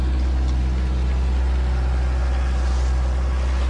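Fishing boat's inboard engine running steadily underway, a constant low drone, with water rushing and splashing along the hull.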